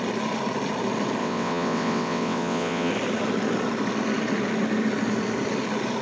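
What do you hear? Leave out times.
Electric food processor motor running steadily, its blade churning a jalapeño-lime dipping sauce in the bowl.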